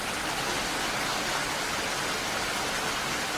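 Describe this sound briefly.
Steady rain falling on broad leaves: an even, unbroken hiss of many drops, with no thunder or gusts.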